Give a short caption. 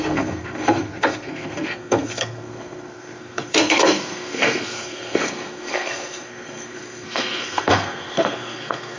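Scattered knocks, clicks and clatter from parts and tools being handled.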